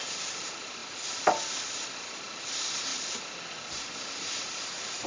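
Soft-bristle hairbrush swishing across oiled hair at the hairline in several slow strokes, a faint hiss that rises and fades with each pass. A small click about one and a half seconds in.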